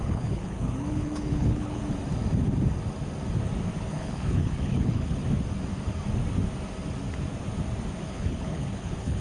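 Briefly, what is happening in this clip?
Jet airliner engines running on the ground.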